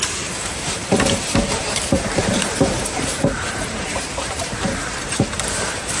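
Hands mixing and kneading bread dough in a glass bowl: a run of irregular soft pats, squelches and knocks, starting about a second in and thinning out near the end.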